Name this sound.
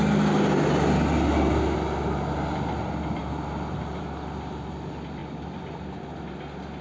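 train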